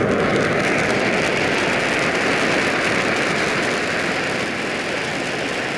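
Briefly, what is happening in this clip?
Ground fountain firework burning.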